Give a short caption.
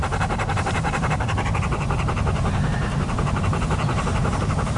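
Steady wind buffeting the microphone, a continuous low rumble with a rushing hiss over it.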